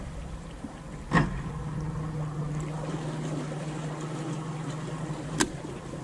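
A small electric motor on a bass boat switches on with a click about a second in, hums steadily for about four seconds, and stops with another click.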